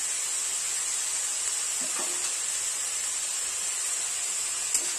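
Boiled grass pea greens sizzling in a hot steel wok, a steady hiss of steam and frying, with a light click near the end.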